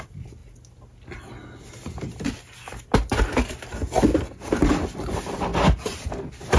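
Stiff black card packaging being handled and laid down on another box: card sliding and rustling, with several soft knocks in the second half after a quiet start.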